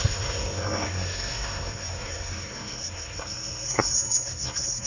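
Steady high-pitched insect chirping from the grass, with a few light knocks. The sharpest knock comes about four seconds in.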